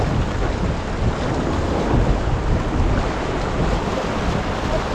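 Steady wind noise on the microphone over water rushing along the hull of a Farr 280 racing sailboat under way.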